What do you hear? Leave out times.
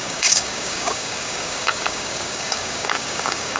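Utensils clinking and scraping against a cooking pot as kalguksu noodles are stirred into a shabu-shabu broth: scattered light clicks.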